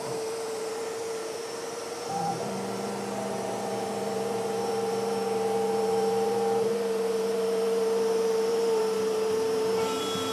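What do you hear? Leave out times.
Shop-built CNC router running: the compact router spindle gives a steady high hum.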